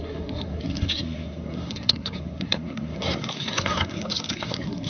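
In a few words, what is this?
metallic rattle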